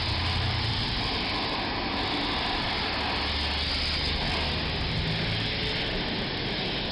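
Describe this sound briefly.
Car-wash pressure-washer wand spraying a high-pressure jet of water onto a scooter and the concrete floor: a loud, steady hiss of spray with a low hum underneath.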